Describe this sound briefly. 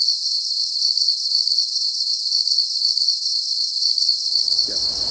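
Insects chirping in a fast, steady pulse.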